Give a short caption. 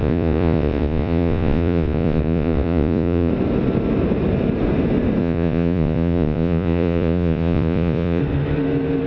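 Snowmobile engine running steadily under way, heard from the rider's own machine.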